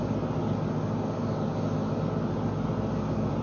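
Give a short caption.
Steady low mechanical hum with no change in pitch or level.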